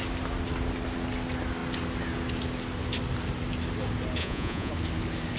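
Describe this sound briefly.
Outdoor background noise.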